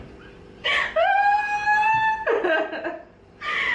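A person's long, high-pitched squeal of laughter lasting about a second and a half, with a slightly rising pitch, followed by shorter bursts of laughter.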